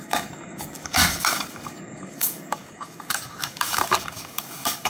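Plastic blister pack of a die-cast toy car being handled on a table and cut open with a hobby knife: scattered clicks and taps, with the loudest knock about a second in.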